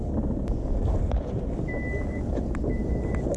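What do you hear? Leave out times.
Wind buffeting the microphone in a steady low rumble, with scattered clicks and knocks from handling.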